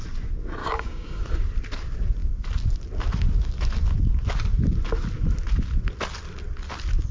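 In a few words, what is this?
footsteps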